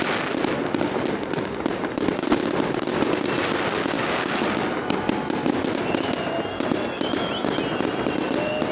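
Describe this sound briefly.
Fireworks display: a dense, continuous crackle of many small pops from bursting aerial shells and crackling stars, over a steady low rush.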